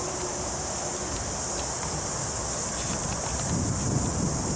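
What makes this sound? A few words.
car tailgate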